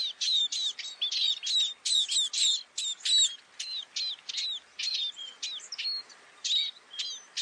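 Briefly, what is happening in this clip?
Scaly-breasted munia calls: a quick, continuous run of short, high chirps and whistled notes.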